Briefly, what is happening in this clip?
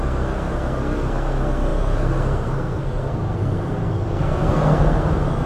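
Motorcycle engine running steadily with road noise from tyres on a wet road, inside a rock-cut tunnel.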